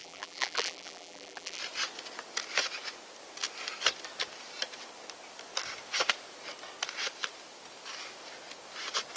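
Small fixed-blade knife (Atropos Knife "Krepysh", 9KhF steel) cutting a notch into a frozen branch on a stump: a run of faint, irregular, crisp clicks and cracks as the blade bites in and chips break away.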